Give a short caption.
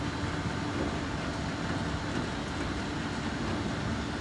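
Okuma MA-50HA horizontal machining center running, a steady mechanical hum and whir with a low rumble.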